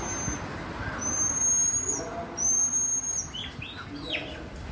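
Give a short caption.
Common marmoset calling.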